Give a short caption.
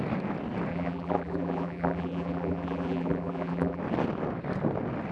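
Helmet-camera sound of a downhill mountain bike ridden fast over a dry, loose dirt trail: steady wind rush on the microphone with tyres scrubbing over the dirt and the bike clattering over bumps throughout.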